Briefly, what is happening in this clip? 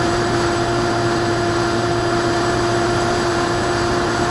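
Electric motor and propeller of a ParkZone ICON A5 RC plane whining steadily, heard from its onboard camera over a hiss of wind.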